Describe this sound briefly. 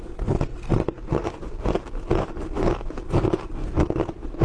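Shaved ice crunching between the teeth as mouthfuls are chewed, close-miked.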